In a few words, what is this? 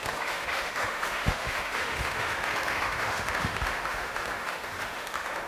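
audience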